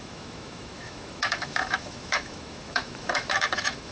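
Light clicks and taps from a 1:43 scale diecast model RV being handled, an irregular run of them starting about one and a half seconds in.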